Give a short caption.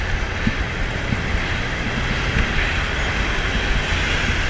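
Wind and road noise on a helmet-mounted camera while cycling along a street in traffic.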